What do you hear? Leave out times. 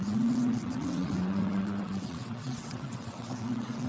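Soft scratchy rubbing and a few light clicks as a cloth wipes finish onto mahogany strips and the strips are handled.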